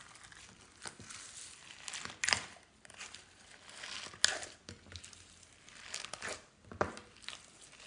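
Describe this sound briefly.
Hands kneading and stretching a mass of clear pink slime loaded with sequins, beads and glitter.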